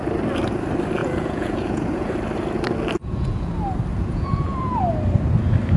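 Outdoor ambience on a walk, a steady low murmur with faint ticks, broken by a cut about two and a half seconds in. After the cut come two falling whistle-like calls, a short one and then a longer one.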